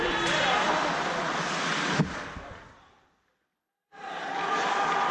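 Ice hockey rink game noise: voices of players and spectators over skating and stick noise, with a sharp knock about two seconds in. The sound fades out about three seconds in and cuts back in shortly before the end.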